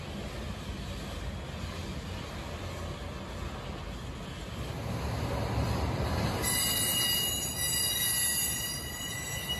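Freight train flatcars rolling past with a steady rumble of wheels on rail, swelling about five and a half seconds in. From about six and a half seconds in, high-pitched steel wheel squeal from the cars rounding the curve joins and holds on.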